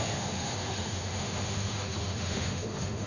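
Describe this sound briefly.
Steady background hum and hiss with a few soft taps and scrapes from gloved hands and a palette knife working a cream-layered sponge cake on a cake board.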